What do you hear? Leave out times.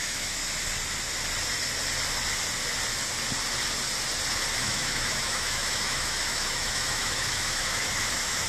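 Small waterfall splashing down a rock face into a stream, a steady rush of water.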